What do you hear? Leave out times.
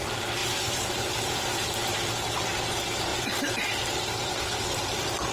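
Spice paste in hot oil sizzling steadily in a nonstick frying pan as raw chicken drumsticks are laid in and fry.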